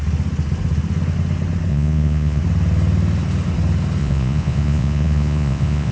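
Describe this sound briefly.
GY6 150cc single-cylinder four-stroke engine of a go-kart buggy, running now that a new stator and AC wiring harness have cured its no-spark fault. It idles steadily.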